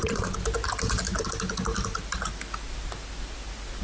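Typing on a computer keyboard: a quick run of keystrokes, densest over the first two and a half seconds, then a few scattered keys.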